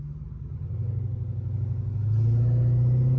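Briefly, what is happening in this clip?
Dodge Charger SRT Hellcat's supercharged 6.2-litre V8 accelerating, heard from inside the cabin.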